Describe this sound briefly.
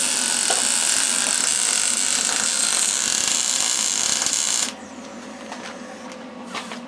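Wire-feed welder's arc running in one long continuous weld on steel.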